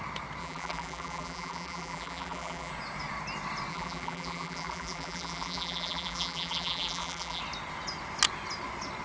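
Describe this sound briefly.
A small songbird singing outdoors: scattered phrases, a quick dense trill.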